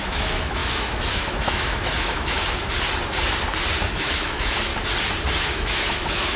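Model passenger train running past on layout track: a steady low rumble of wheels and motor with a regular hissing beat about three times a second.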